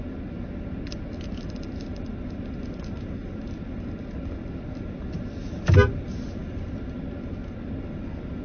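Steady low rumble of a running engine, with one short, loud pitched toot about five and a half seconds in.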